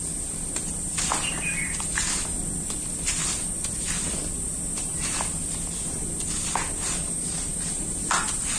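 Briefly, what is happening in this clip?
Hands scooping, rubbing and crumbling dry sand-cement powder in a bowl: irregular soft gritty rustles and sifting crunches.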